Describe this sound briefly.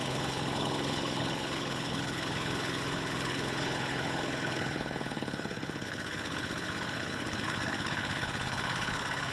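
Single-cylinder diesel engines of two-wheel walking tractors running steadily while hauling rice-laden trailers through mud.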